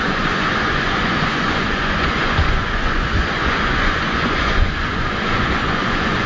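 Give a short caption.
Rushing whitewater pouring over a river weir, heard up close from a kayak in the churning water, with splashing and buffeting on the microphone.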